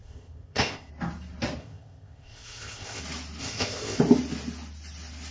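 Household items handled on a kitchen counter: three sharp clicks as a wire dish rack is knocked about a second in, then about three seconds of rustling with one loud knock in the middle.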